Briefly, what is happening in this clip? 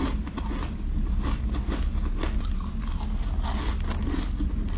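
Powdery shaved-ice blocks being bitten and chewed, giving a run of crisp crunches and crackles over a steady low rumble.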